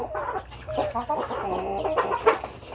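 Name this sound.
chicken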